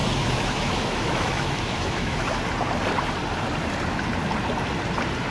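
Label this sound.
floodwater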